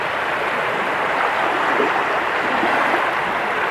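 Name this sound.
lapping water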